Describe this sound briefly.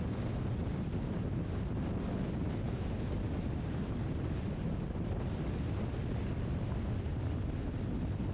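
Steady wind and road noise of a car driving at speed on a highway, with wind buffeting the microphone.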